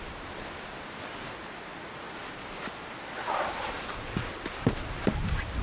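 A camper moving around at a tent: a brief rustle of tent fabric, then two sharp knocks close together and low footstep thuds near the end.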